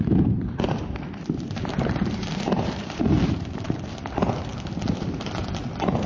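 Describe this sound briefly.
Consumer fireworks going off all around: a dense, irregular barrage of overlapping bangs and booms with a crackling hiss over them.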